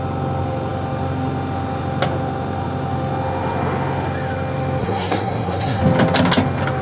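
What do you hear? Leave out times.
JCB 3DX backhoe loader's diesel engine running steadily as the backhoe digs and loads soil.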